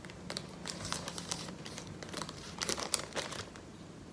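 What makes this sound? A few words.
foil balloon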